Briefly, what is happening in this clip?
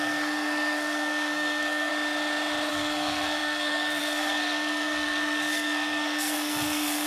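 APEX AP2030 CNC wood router's spindle running with a steady high whine while its bit cuts and engraves a wood sheet, over a dense rushing cutting noise.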